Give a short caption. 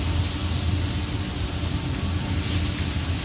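Marinated fish fillets sizzling in hot oil on a flat tawa griddle as more pieces are laid down, the hiss swelling now and then, over a steady low hum.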